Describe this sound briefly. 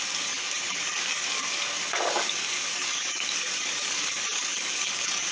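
Cubed raw chicken sizzling in hot coconut oil in a skillet, the frying hiss building louder as more pieces go in. A few short clicks and taps as pieces are set into the pan with metal tongs.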